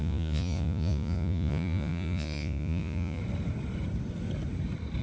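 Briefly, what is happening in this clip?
Electric motor and gearbox of an RC4WD Trailfinder scale rock crawler whining as it crawls over lava rock.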